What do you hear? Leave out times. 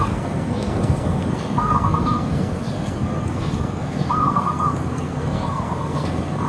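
Dove cooing.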